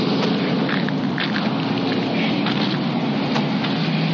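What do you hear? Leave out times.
Steady low rumble of a stopped car's engine and the road, with scattered sharp clicks and faint, indistinct voices.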